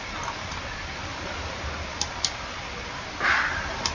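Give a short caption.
Computer mouse clicking.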